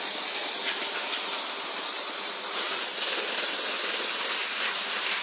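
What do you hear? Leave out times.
A 5-8 t/h wood chipper running, a loud, steady, hissing machine noise.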